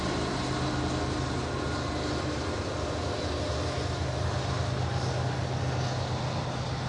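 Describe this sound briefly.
Norfolk Southern freight train led by two GE diesel locomotives approaching.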